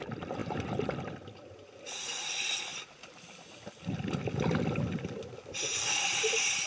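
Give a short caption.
A scuba diver breathing through a regulator underwater.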